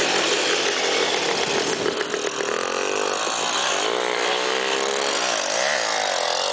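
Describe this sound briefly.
Small two-stroke motorcycle engine revving hard, its pitch rising and falling over and over as the throttle is worked.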